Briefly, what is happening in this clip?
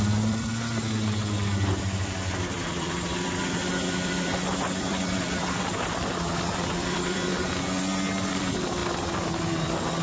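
2000 Polaris 700 snowmobile's two-stroke twin engine idling.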